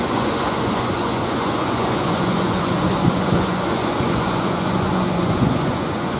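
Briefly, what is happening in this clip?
Surf washing and breaking, with wind buffeting the microphone.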